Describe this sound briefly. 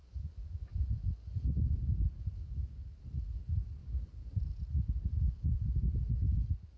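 Wind buffeting the microphone.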